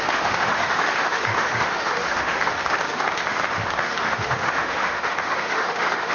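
A large audience applauding, many hands clapping steadily in a dense, even patter.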